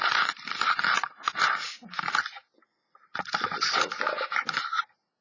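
Handling noise as the webcam is moved about: crackly rubbing and scraping right against the microphone, in two spells with a short quiet gap a little over halfway through.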